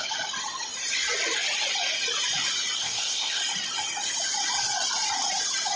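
Shallow seawater sloshing and trickling close by, over a steady high hiss.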